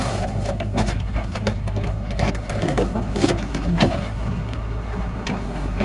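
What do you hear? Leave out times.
Backhoe loader's diesel engine running steadily under load while its rear bucket digs a trench in dry earth. Sudden knocks and scrapes come several times as the bucket works the soil.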